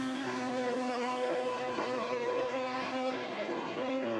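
Several Grand-Am race car engines running through a wet turn and accelerating away, their sounds overlapping, with the pitch rising slowly.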